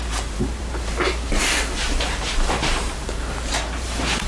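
Soft rustling and a few light knocks as quilted oven mitts are pulled on and a hand takes hold of an electric oven's door handle, with a sharper click near the end.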